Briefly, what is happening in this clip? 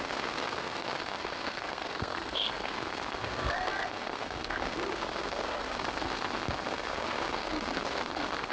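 Steady rain falling, an even hiss.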